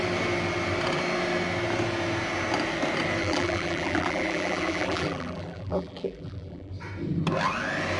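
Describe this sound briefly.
Electric hand mixer running steadily at its lowest speed, its beaters whirring through chocolate cake batter.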